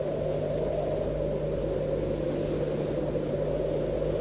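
Steady low rumbling noise with a faint steady hum under it, unchanging throughout.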